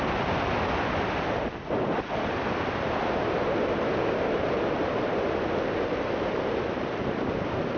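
Heavy wind noise on a camera's built-in microphone on a motorcycle moving at road speed, a steady rushing that masks the engine, with a brief dip about one and a half seconds in.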